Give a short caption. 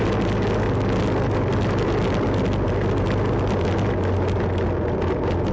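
Harley-Davidson Sportster Superlow XL883L's air-cooled V-twin engine running loud and steady while riding.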